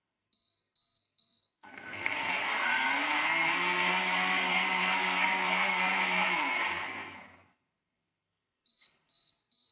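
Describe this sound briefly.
Countertop blender on its self-cleaning program.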